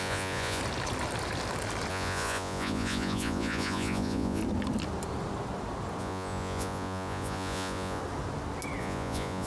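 Liquid poured from a stainless steel pot into a metal camping mug, with a few sharp clicks about two to three seconds in.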